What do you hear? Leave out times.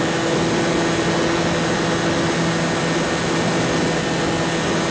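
Radio-controlled model airplane's motor and propeller running steadily, heard from on board the plane.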